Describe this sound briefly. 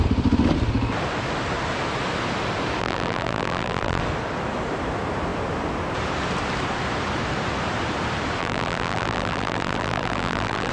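Beta RR 450 four-stroke single-cylinder enduro engine running.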